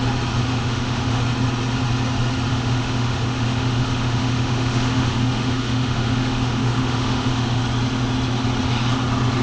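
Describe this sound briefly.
Steady low machinery hum.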